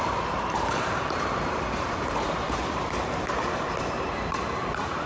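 Pickleball rally: paddles striking a hard plastic pickleball, a string of sharp pops that come faster in the second half, over steady background noise of a large indoor court hall.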